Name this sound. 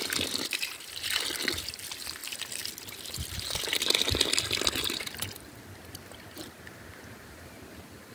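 running water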